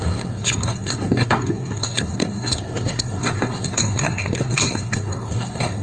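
Close-up eating sounds: chewing, and small crackles of fingers picking apart fried catfish on a plate, with one sharper click about five seconds in.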